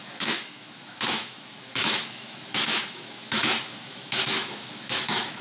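Basketball dribbled on a concrete floor: seven bounces about three-quarters of a second apart, each a sharp slap with a short ringing echo. From the fourth bounce on, each comes as a quick double hit.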